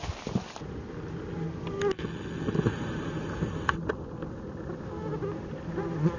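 Flying insects buzzing, a low hum that wavers and swells in and out, with a few faint taps.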